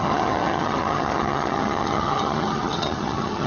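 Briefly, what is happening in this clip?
John Deere 6210R tractor's six-cylinder diesel engine running steadily under load while pulling a five-furrow plough through the soil.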